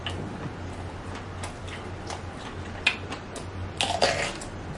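Close-miked eating: small wet mouth clicks while chewing, then a crunchy bite into a whole cucumber about four seconds in.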